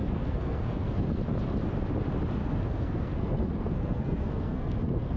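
Steady low rumble of a car driving at speed: road and wind noise with no change in pace.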